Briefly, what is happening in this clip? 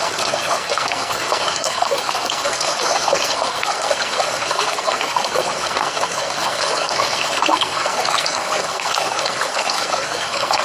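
Shallow stream trickling over rocks, a steady faint rush of water with small splashes.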